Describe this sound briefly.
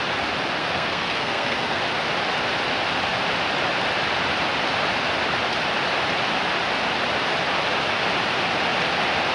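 Heavy rain falling steadily: a continuous, even hiss of rain with no letup.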